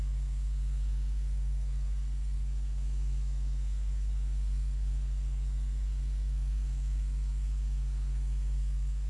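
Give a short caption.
Steady electrical mains hum: a low, unchanging buzz with evenly spaced overtones, with a faint, slightly wavering high whine above it.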